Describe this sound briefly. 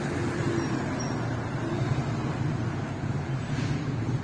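Steady city street traffic noise: the continuous hum of car engines and tyres on the road.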